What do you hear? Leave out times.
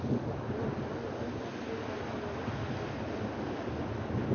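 Wind on the microphone over choppy river water: a steady rushing noise.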